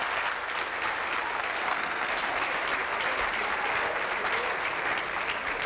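Congregation applauding, dense clapping that begins to fade near the end.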